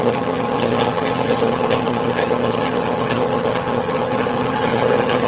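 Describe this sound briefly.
Drill press motor running with a steady hum while it drills small holes with a 1/16-inch bit through a paper pattern into wood.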